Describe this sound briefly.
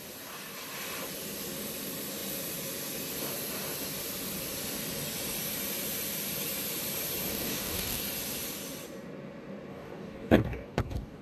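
Everlast PowerPlasma 82i plasma cutter arc piercing 3/4-inch steel plate at about 80 amps and 70 psi of air.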